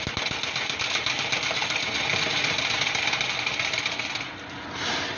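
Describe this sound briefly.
Ridgid drain-cleaning machine spinning its coiled steel cable through a drain line to clear a blockage, a continuous metallic rattling whir.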